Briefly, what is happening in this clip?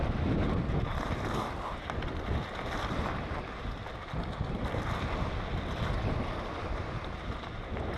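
Wind buffeting a camera microphone on an electric mountain bike riding over shingle and sand, with the crunch and rattle of tyres over stones and shells. The noise surges and eases unevenly, with scattered knocks from bumps.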